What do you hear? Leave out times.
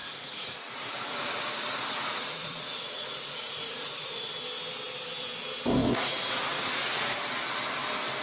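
Angle grinder with its disc pressed against a steel block in a vise, a steady high hissing grind of abrasive on steel.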